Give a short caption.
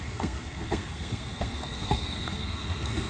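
Two coupled Class 350 Desiro electric multiple units pulling away from the platform, with the rumble of wheels on the rails and scattered clicks over the joints.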